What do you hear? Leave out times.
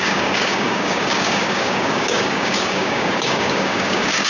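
A few light sharp clicks and taps from a plastic sheet being handled on a hot-wire plastic-bending box.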